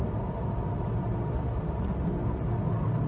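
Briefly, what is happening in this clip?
Steady deep rumble of an approaching thunderstorm and its wind, continuous and without separate thunderclaps.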